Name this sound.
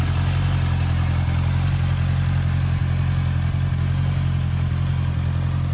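motorcycle engine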